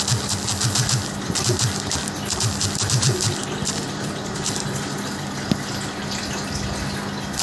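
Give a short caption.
Fingertip taps on a smartphone touchscreen while typing on the on-screen keyboard.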